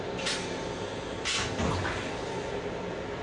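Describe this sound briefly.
Steady hum of an M7 commuter railcar heard inside its small restroom, with several held tones.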